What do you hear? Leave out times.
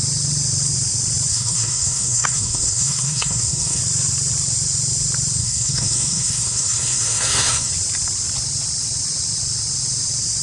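Steady high-pitched insect chorus over a low hum.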